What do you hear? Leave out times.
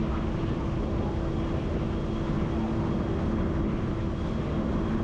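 Passenger ferry's engines running in a steady drone with an even low hum, over the rush of water and wind.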